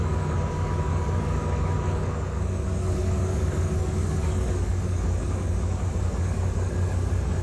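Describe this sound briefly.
First Wessex bus 32329 on the move, heard from inside the passenger saloon: a steady low engine drone with road noise, and engine tones that shift in pitch a few times as the bus changes speed.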